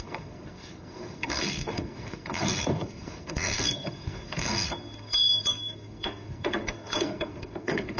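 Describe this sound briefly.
Hand ratchet with a 14 mm socket clicking in short, irregular bursts as the wheel bearing bolts are backed out, stopping and starting between strokes.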